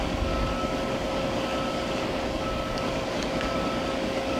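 Daewoo Puma 300LC CNC turning center running, a steady hum and whir with a higher tone that cuts in and out and a few faint ticks, while its spindle is switched from low to high range.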